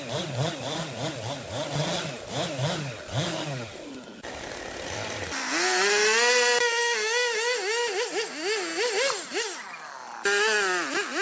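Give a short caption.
Two-stroke Husqvarna chainsaw at high revs, cutting through a thick hardwood slab. Its engine pitch wavers up and down as the chain bites.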